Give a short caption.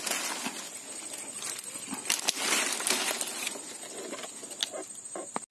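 Dry fallen branches and leaf litter crackling and rustling as they are stepped through and handled.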